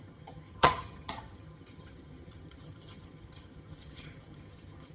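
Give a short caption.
Chef's knife chopping on a plastic cutting board.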